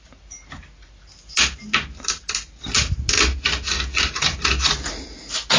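Small metalworking hand tools clicking and scraping at a workbench: a run of irregular sharp clicks begins about one and a half seconds in, with a low rumble under them in the middle, and a louder short scrape near the end.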